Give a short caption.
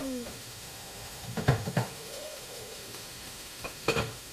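Cubes of fatty meat sizzling in hot oil in a nonstick frying pan on a gas burner: a steady hiss of frying. A few sharp knocks come through it.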